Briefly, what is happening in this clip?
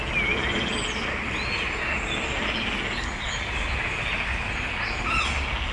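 Marsh ambience.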